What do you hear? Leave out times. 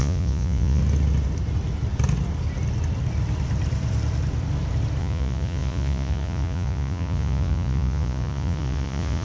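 Motor vehicle traffic on the road alongside.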